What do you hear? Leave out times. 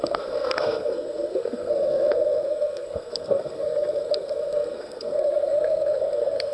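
Muffled underwater ambience heard below the surface.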